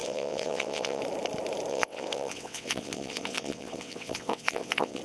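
Underwater sound heard by a camera below the surface: a dense, constant crackle of short clicks, typical of a coral reef. For the first two and a half seconds a steady hum of several tones runs under the crackle, and a sharper click comes about two seconds in.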